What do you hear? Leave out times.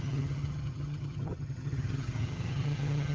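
ATV engine running while under way, its note rising and falling with the throttle.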